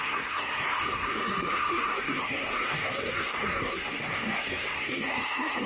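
Steady rushing of flowing water from the falls' stream, an even hiss with no breaks.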